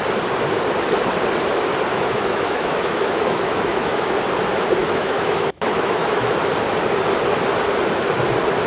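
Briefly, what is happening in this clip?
Steady rushing of a river flowing over rocks, a loud even hiss of water.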